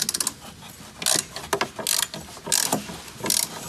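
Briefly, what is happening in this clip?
Scattered metallic clicks and knocks of hand tools and the wiper linkage as the wiper motor's mounting bolts are worked loose under a semi truck's cowl.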